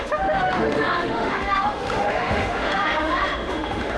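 Voices of people talking, overlapping chatter that the recogniser could not make out as words, with a sharp click about a quarter of a second in.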